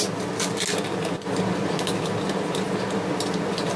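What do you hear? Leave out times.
Scattered sharp plastic clicks: a small DIN-rail switch flipped off and back on, and a plug-in relay pulled from and pressed into its socket, over a steady low hum.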